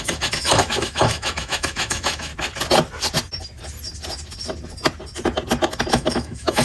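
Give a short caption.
A hand tool scraping and rasping at the edge of a freshly drilled hole, enlarging it, in irregular short strokes with sharp clicks and no motor running.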